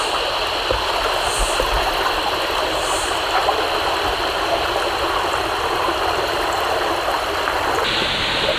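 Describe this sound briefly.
Creek water flowing, a steady rush.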